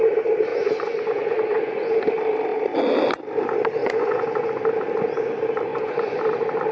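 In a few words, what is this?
ambience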